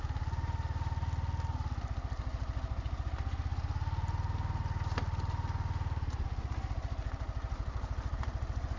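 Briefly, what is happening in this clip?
Yamaha motorcycle engine running in a low gear at low speed over loose rocks, its note rising and falling gently with the throttle.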